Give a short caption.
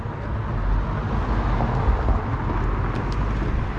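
Road traffic at a street junction.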